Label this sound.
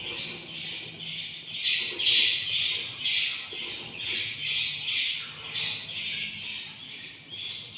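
budgie chicks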